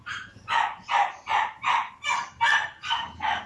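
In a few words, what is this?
dog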